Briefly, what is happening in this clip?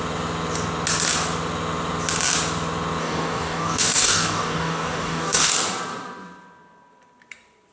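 MIG welder humming steadily.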